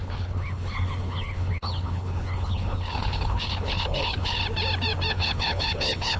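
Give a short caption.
African jacana calling: two long bouts of fast, repeated nasal notes.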